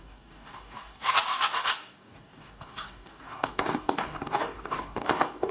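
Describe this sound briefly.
Small plastic craft jars being handled and opened, and their glitter and sequins shaken and poured out: sharp clicks from lids and containers between irregular bursts of rustling and rattling.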